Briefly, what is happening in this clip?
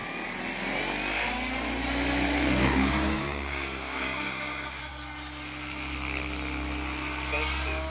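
OMPHOBBY M4 MAX electric RC helicopter spooling up.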